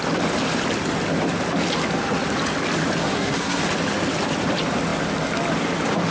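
Wind buffeting the microphone over choppy sea, with waves slapping and splashing around the boat.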